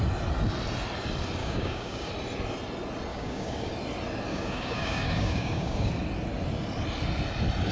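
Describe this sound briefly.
Boeing 737-300 jet airliner's CFM56 turbofan engines running loud and steady.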